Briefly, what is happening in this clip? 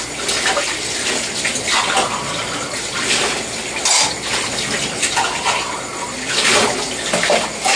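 Kitchen tap running into the sink during hand dishwashing, with dishes and cutlery clinking and knocking against each other now and then.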